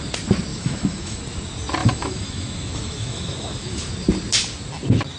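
Insects chirping steadily and faintly at a campsite, with scattered light knocks and clicks. The loudest is a single low thump near the end.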